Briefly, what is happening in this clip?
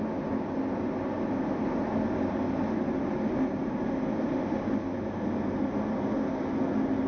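Steady low drone of ship engines from a harbour tug and a bulk carrier, with a hum held at one pitch.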